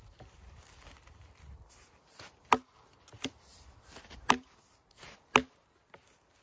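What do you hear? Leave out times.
Axe blows biting into a log to cut it through crosswise (bucking).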